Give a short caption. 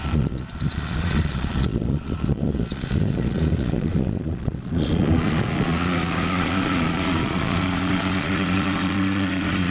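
Paramotor engine and propeller running over a rushing noise.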